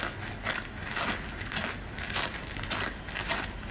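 Footsteps crunching on dry ground, about two steps a second.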